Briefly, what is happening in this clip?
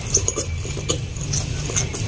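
Close-miked chewing of fried egg and spicy instant fried noodles, with wet mouth clicks and smacks throughout. A steady low hum runs underneath.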